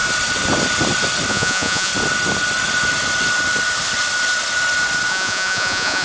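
Southern Pacific 4449, a GS-4 4-8-4 streamlined steam locomotive, standing with steam hissing out, under a steady high whine and uneven low pulsing.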